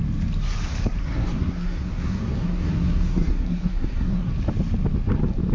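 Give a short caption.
Wind rumbling steadily on the microphone over a sportfishing boat's engine and water washing along the hull.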